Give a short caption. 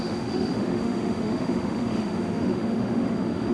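Car ferry's engines running with a loud, steady drone, heard from the open side deck.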